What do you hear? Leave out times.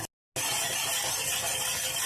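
Small wire whisk stirring a thin liquid mix of oil and milk in a stainless steel bowl, rapid and steady.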